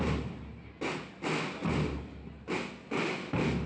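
Marching-band drums beating a steady cadence, led by bass drum strokes about once a second with lighter drum hits between.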